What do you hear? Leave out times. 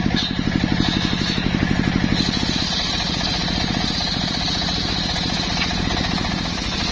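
Homemade engine-driven circular sawmill running, its large blade ripping a log lengthwise: a steady machine drone with a high whine from the blade in the wood.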